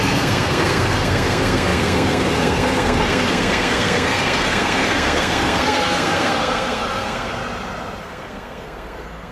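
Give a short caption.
A freight train of tank wagons rolling past close by, its wheels running on the rails.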